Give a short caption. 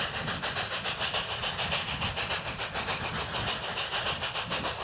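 Two narrow-gauge 2-8-2 Mikado steam locomotives, K-37 no. 497 and K-36 no. 484, double-heading a passenger train, their exhausts chuffing fast and hard over rail clatter.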